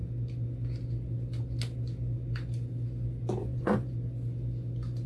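Pliers and small dialysis-machine fittings being handled on a workbench: a few light clicks and taps, then one sharp knock about three and a half seconds in, over a steady low hum.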